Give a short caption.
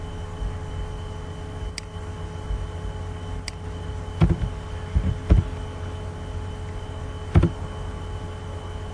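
Steady electrical hum and hiss from the recording setup. Over it come a few faint sharp clicks and several soft low thumps from keyboard and mouse use while code is typed.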